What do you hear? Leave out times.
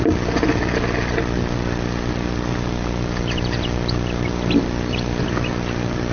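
Wood duck ducklings shifting and scrabbling on the nest-box floor.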